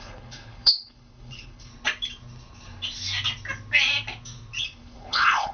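Timneh African grey parrot giving about four short, noisy squawks in the second half, after a couple of sharp clicks early on.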